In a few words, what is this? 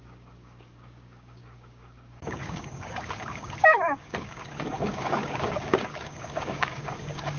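dog splashing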